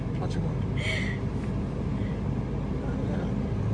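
Steady low hum of a car's engine idling, heard from inside the cabin while the car stands still.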